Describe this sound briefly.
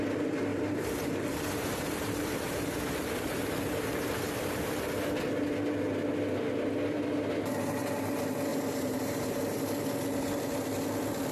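Plastic shredder running steadily and loudly with a constant machine hum, grinding up plastic bottles and containers.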